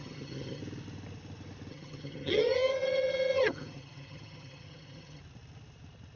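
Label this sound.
motorcycle engine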